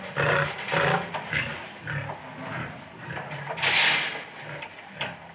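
Big cat snarling and growling in short rough bursts behind the cage bars, about two a second at first, with a louder snarl about three and a half seconds in.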